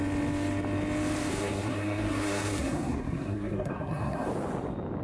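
Fishing boat's motor running steadily under way, its pitch creeping slightly upward, then fading out under wind buffeting the microphone about three and a half seconds in.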